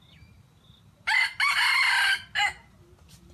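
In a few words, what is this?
rooster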